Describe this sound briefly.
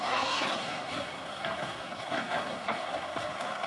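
Farm tractor engine running as it pulls a loaded trailer away.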